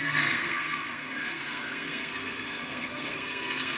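A steady droning sound-bed from a television drama's soundtrack, heard through a TV's speakers, swelling slightly in the first second.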